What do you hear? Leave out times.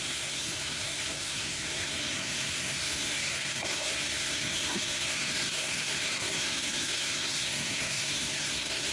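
Pork slices and vegetable pieces frying in a hot nonstick frying pan, a steady sizzling hiss, while being stirred and turned with chopsticks and a wooden spatula.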